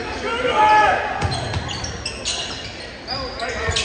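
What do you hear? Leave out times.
Gym sounds during a basketball game: a basketball bouncing on the hardwood floor, sneakers squeaking, and players' and spectators' voices, all echoing in the large hall.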